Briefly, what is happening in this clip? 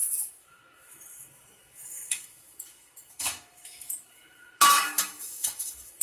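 Stainless steel bowls being handled and set down on a stone countertop.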